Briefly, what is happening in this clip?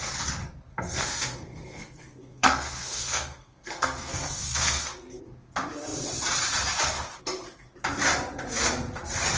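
Wax scraper pulled in repeated strokes along a ski base, about a dozen strokes with short pauses, each a rasping scrape. This is ironed-in wax being scraped off the base, the last step of waxing a ski.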